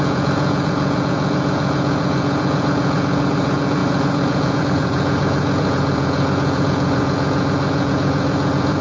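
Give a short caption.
John Deere 850K dozer's diesel engine idling steadily.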